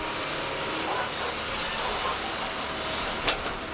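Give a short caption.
Kobelco SK200 excavator working: its diesel engine runs steadily under load.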